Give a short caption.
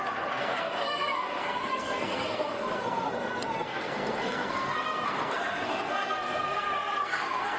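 Crowd of spectators at a boxing bout shouting and calling out, many voices overlapping in a steady din.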